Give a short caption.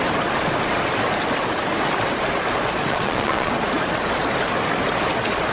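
Steady, even rush of heavy rain and wet-road spray heard while riding a scooter through a downpour, with no breaks or changes.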